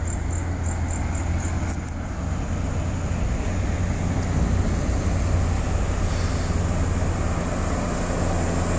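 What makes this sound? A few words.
vehicle engine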